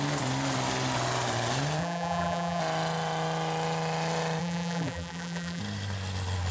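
Turbocharged Cummins diesel of a Dodge Ram pickup pulling a sled hard: the engine note wavers, climbs about one and a half seconds in and holds steady and high. A little past halfway it drops off suddenly as the pull ends, with a high turbo whistle falling away, then runs low and steady.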